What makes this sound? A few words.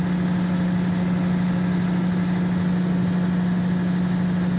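generator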